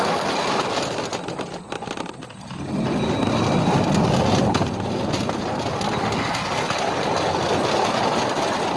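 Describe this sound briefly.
Small 24-volt electric rail kart running along old 2 ft gauge track, its wheels rumbling and rattling on the rails in a steady noisy din.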